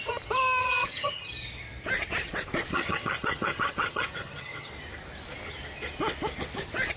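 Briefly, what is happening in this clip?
Red fox vocalizing.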